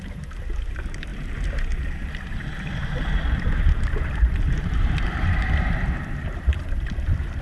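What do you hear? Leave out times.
Muffled sound from underwater: a steady low rumble of water moving around the camera, with scattered sharp clicks and crackles.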